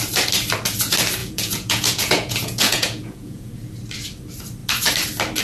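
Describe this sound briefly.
A deck of tarot cards being shuffled by hand, in two bursts of quick flicking clicks.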